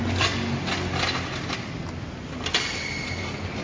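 Scattered metallic clicks and clinks of mechanics' hand tools, four or so sharp ones spread over a few seconds, over a low steady hum.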